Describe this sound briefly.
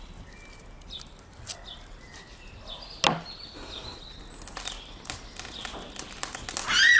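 A kitchen knife cutting up a raw rabbit on a wooden cutting board: irregular knocks and taps of the blade against the board as it cuts through the carcass, a few of them sharper and louder.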